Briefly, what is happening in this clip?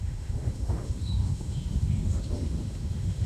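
Wind buffeting the microphone in gusts, with faint birds chirping now and then in the background.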